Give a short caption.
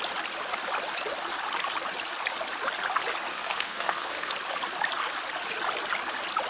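Steady rush of a stream.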